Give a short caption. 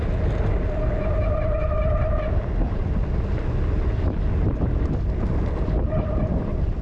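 Mountain bike riding at speed: steady wind rumble on the helmet or handlebar camera's microphone mixed with tyres rolling over the road surface.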